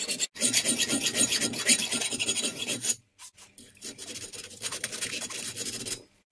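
Round metal file rasping back and forth through a hole in a hardened-steel cleaver blade, in quick repeated strokes. After a short silence about three seconds in, a softer, duller rubbing follows as sandpaper rolled on a dowel works the inside of a smaller hole.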